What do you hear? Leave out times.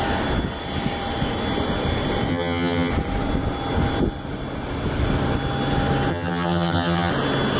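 Jet aircraft taking off and climbing away: a steady engine roar with a constant higher tone running through it.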